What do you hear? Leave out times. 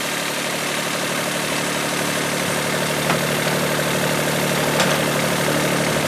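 Yuchai YC15-7 mini excavator's diesel engine running steadily while the machine digs.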